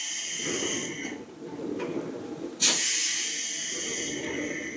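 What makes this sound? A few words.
train air release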